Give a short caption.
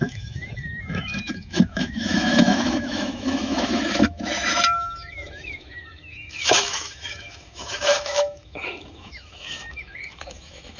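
Small birds chirping now and then, with bursts of close rustling and crunching over dry leaves.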